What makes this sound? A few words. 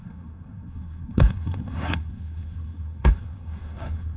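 pickaxe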